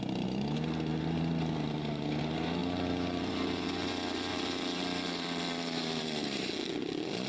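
Twin two-stroke gasoline engines of a giant-scale RC Grumman Albatross flying boat taxiing on water. The engines rise in pitch about half a second in, hold steady, and drop back to a lower speed about six and a half seconds in.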